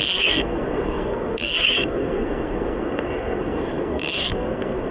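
Fly reel's click-and-pawl drag buzzing as line is pulled off it: three short pulls, each about half a second, the third a little shorter.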